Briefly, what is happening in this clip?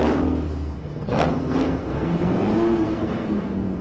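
Cars driving past one after another inside a concrete parking garage, engines revving up and down in several loud pulls, the exhaust echoing off the concrete.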